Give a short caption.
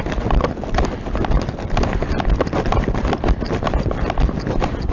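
Handling noise on a small camera's microphone: a dense, irregular run of knocks and rubbing as the covered camera is jostled and moved.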